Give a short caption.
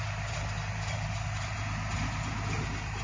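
Diesel engine of a Hino tronton truck running steadily.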